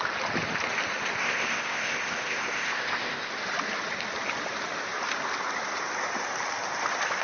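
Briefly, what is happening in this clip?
Water rushing and splashing along a narrow concrete fish-farm raceway, pouring over a small step at its head.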